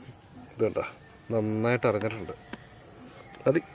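Insects chirring steadily in a high, thin band, under a man's voice speaking in a few short phrases.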